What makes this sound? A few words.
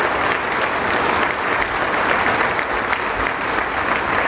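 audience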